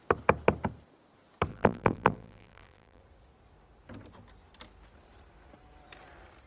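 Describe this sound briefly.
Knocking on a weathered wooden door.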